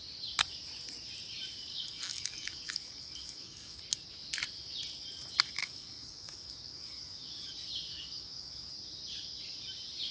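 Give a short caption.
Steady high-pitched insect chorus, with scattered sharp crackles and snaps as ear-shaped fungus is torn from tree bark and dry leaf litter is handled.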